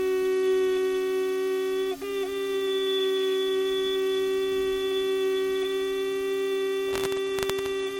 Sound inside the rail plus a displaying hoverfly
A contact mic pick up sounds and vibrations inside anything it is attached to - here a rail on a train track. It was an amazing piece of luck that a hoverfly chose the mic to land and perform its mating display (the hum slowly rising in pitch).
9 July, ~09:00